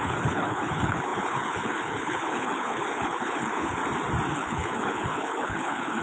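Fast-flowing floodwater rushing past as a steady hiss of moving water. Wind buffets the microphone briefly at the start.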